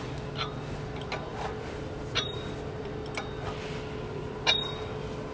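Sparse metal clicks and clinks of a hand wrench tightening the set bolts on a conveyor belt precleaner's tensioner, with two sharper, briefly ringing clinks about two and four and a half seconds in. A steady faint hum runs underneath.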